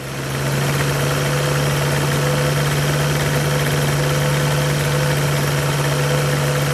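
Rotax 582UL two-stroke twin on an ultralight trike comes up to a steady run within the first second, then idles evenly with its propeller turning. This is the warm-up run on fresh premix after its contaminated carburetors were cleaned.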